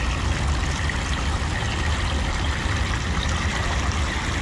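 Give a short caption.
Small creek trickling over rocks: a steady flow of running water, with a low rumble underneath.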